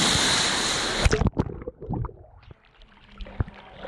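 Heavy splashing of water as a Labrador crashes into the pool close by. The splashing cuts off suddenly about a second in, leaving lower gurgling and lapping water with a few knocks.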